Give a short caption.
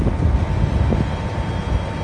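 Claas Jaguar forage harvester's diesel engine running steadily while the hydraulics fold the Orbis 750 header's wings up for transport, with a faint steady whine.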